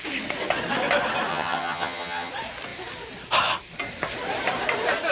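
Ground pork, garlic and dried chili sizzling in a hot wok as they are stir-fried, with a wooden spatula scraping and pushing the meat around the pan. A louder scrape comes about three and a half seconds in.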